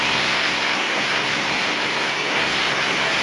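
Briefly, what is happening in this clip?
Hail and rain falling hard on wet ground in a steady, dense hiss.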